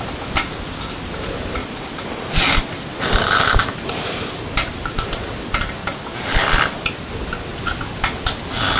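A T15 Torx screwdriver tightening the ignition coil's mounting screws on a small Tecumseh engine, setting the coil's air gap against a business card held between the coil and the flywheel magnet. Scraping rubs come in several bursts a few seconds apart, with scattered small clicks.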